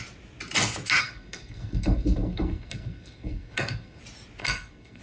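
Small sharp clicks and taps of a metal hinge pin with a polyimide washer being slid through an RC car's billet A-arm and pivot block, with faint handling rustle between them; the sharpest click comes about half a second in.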